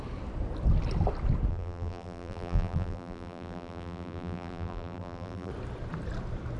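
Wind buffeting the microphone in low rumbling gusts, with a few faint clicks and knocks from hands working a spinning reel and its line.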